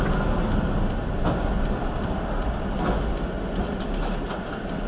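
Steady low rumble of a car driving, engine and tyre noise together.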